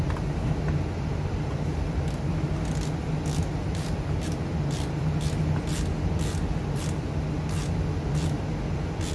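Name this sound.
clicks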